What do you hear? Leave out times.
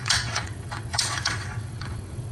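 Plastic tilt wand stem being pushed into the hook on a blind's head rail: a run of small clicks and taps.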